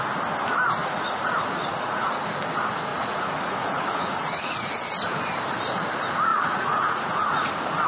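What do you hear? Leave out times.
Wild outdoor ambience: a steady high insect hum under a run of short repeated calls.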